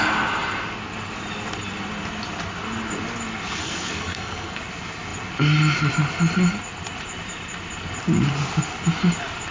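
Bald-faced hornets buzzing as they fly close past a large paper nest, in two spells of brief, broken buzzes: one about halfway through and one near the end, the second wavering up and down in pitch.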